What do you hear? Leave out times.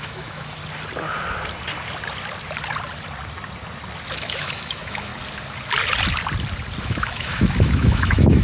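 A radio-controlled model seaplane taking off from the water.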